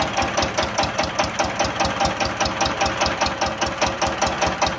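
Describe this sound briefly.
Yanmar TS230R single-cylinder diesel engine running steadily with an even knocking beat, turning the V-belts and pulleys of a rice milling machine.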